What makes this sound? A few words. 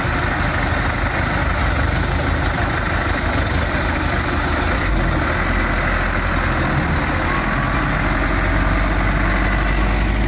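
truck engine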